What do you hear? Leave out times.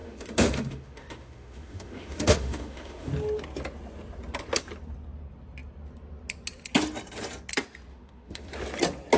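Metal hand tools clanking and clattering in the drawers of a steel rolling tool chest as drawers are pulled open and pushed shut. There are several sharp clanks spread through.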